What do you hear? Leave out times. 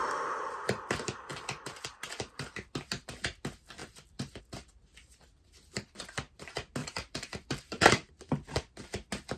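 Tarot deck being shuffled by hand: runs of rapid soft card clicks and slaps with brief pauses, and a couple of sharper snaps. It opens with a longer rustle of cards.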